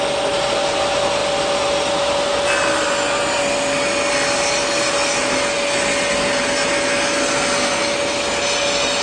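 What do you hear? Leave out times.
A Total TS5152542 10-inch table saw starts up and runs with a steady whine, its blade ripping a pine board lengthwise into a 5 cm strip; the cutting noise shifts a few times as the board is fed through.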